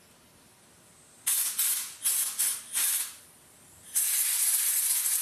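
Compressed-air blow gun hissing in about five short bursts in quick succession, then one longer blast of about a second and a half, clearing the freshly drilled holes in the planer's cast housing of chips.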